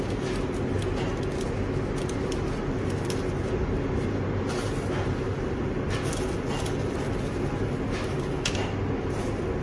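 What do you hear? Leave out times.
A steady low mechanical hum of kitchen equipment, with light scattered ticks of crisp cereal pieces dropping onto glazed donuts and parchment paper.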